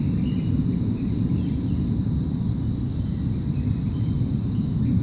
TaoMi Li., 綠屋民宿桃米里 - In the parking lot
Early morning, Bird calls, Aircraft flying through, Cicadas sound
Zoom H2n MS+XY